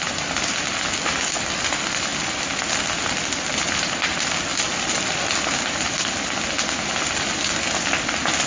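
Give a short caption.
Rainforest undergrowth on fire: a steady hiss with constant crackling and sharp pops from the burning vegetation.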